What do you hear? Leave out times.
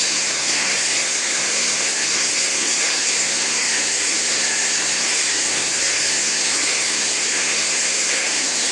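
Hydraulic rock drill on a tunnel drill rig running steadily while drilling in pipe-roofing pipes. It is loud and unbroken, with no pauses.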